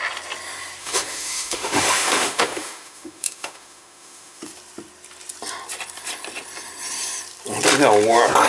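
Light metallic clicks and scrapes of brass toilet closet bolts and washers being handled and slipped into the slots of a toilet flange, with a man's voice near the end.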